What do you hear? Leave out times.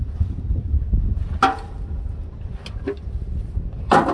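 Metal shovel scraping and scooping dung and straw off a dirt floor.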